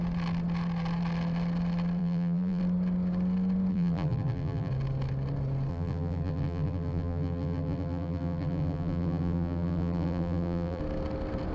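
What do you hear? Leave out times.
Volvo Original Cup rally car's engine heard from inside the cabin, driven hard at high revs on a special stage.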